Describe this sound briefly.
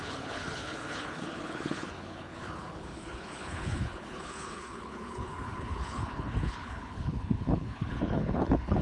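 Helicopter circling overhead.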